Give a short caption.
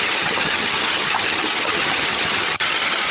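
Steady rush of a small waterfall, with a few short clicks here and there.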